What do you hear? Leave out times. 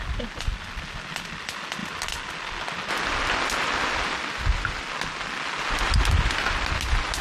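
A small wood fire under a metal griddle crackling.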